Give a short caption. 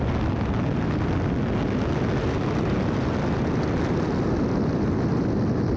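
Loud, steady rush of airflow over a helmet-mounted camera's microphone in wingsuit flight.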